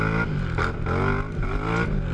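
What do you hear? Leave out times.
Race ATV's engine under hard throttle, its pitch climbing and dropping again and again with throttle and gear changes.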